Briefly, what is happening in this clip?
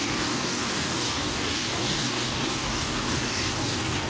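Water mixed with shampoo spraying from a car wash nozzle onto a dog in a stainless steel tub.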